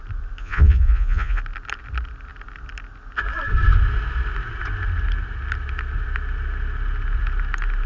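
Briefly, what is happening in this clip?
Rally car on a special stage: a few knocks in a quieter first stretch.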